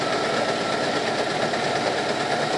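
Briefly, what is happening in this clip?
Fairmont MT14 rail speeder running along the track, its engine, chain drive and wheels making a steady clatter with a ker-chunky noise from the rear axle, which is cracking through and failing.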